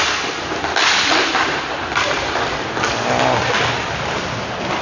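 Sharp cracks of inline hockey sticks and puck striking during play: one right at the start, a louder one about a second in and a softer one about two seconds in, each echoing briefly in the rink hall.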